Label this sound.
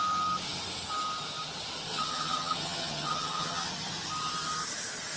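reversing alarm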